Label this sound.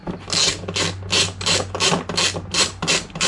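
ratchet wrench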